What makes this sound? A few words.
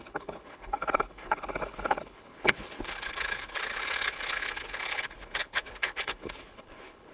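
hand tools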